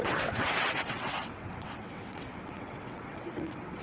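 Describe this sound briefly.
Knocks and clicks as a control box is handled against a sheet-metal panel.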